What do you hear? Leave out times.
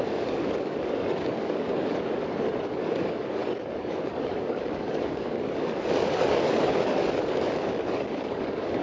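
Wind rushing over the microphone with tyre noise from a bicycle rolling along a paved street.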